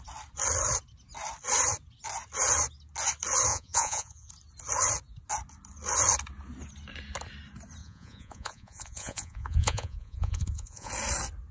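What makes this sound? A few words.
dog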